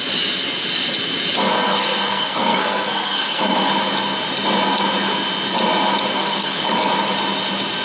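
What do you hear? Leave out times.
Horizontal flow-wrap packaging machine running.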